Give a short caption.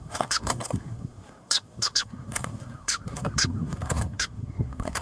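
Short, sharp bird calls in an irregular series, some dipping in pitch, over the low rustling of a bird being handled.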